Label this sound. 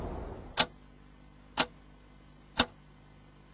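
clock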